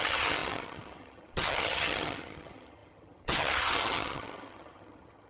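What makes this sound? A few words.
gunshot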